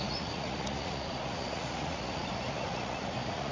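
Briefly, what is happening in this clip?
Steady wind buffeting the microphone outdoors, with a faint, steady high whine and a few brief bird chirps above it.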